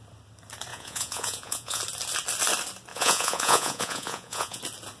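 Crinkling and tearing of a 1991 Traks trading-card pack wrapper being opened: a run of irregular, crackly rustles that starts about half a second in and dies away near the end.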